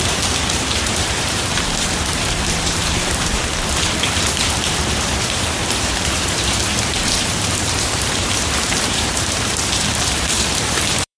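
Steady outdoor rain falling, with a dense patter of individual drops hitting surfaces. It cuts off suddenly near the end.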